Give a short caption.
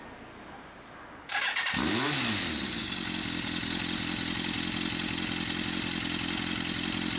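Suzuki GSX400S Katana inline-four with a WR'S aftermarket silencer being started: a short burst of cranking.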